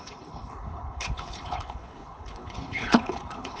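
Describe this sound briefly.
Cleaning rod with a patch being worked up and down inside a muzzleloader barrel whose breech end stands in hot soapy water, syringing the water through the bore. Faint clicking and rubbing.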